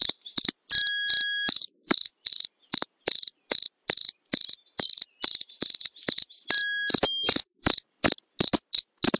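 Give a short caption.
Field cricket stridulating close to the microphone.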